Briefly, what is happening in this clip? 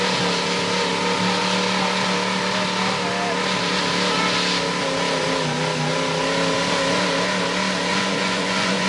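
Engine of a heavily modified 1979 Ford Bronco running hard under load as it crawls over deep mud mounds, its pitch rising and falling with the throttle.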